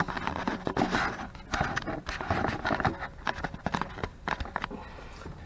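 Handling noise: a quick run of clicks, knocks and scraping from someone moving about and handling things, dying down about five seconds in.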